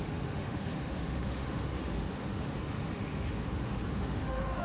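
A rooster crowing, starting about four seconds in, over a steady low rumble and a constant high-pitched hum.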